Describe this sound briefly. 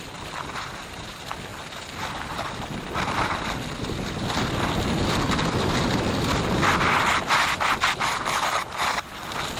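Skis sliding and carving on hard-packed piste snow.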